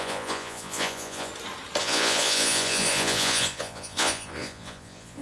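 Plastic baby push walker rolling across a tile floor, its wheels and toy parts rattling, with a few sharp knocks. It is loudest in the middle and settles down near the end.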